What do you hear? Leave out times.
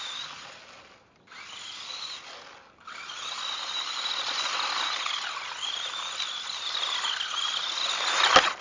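Battery-powered RC truck's electric motor whining as it is driven in short bursts of throttle.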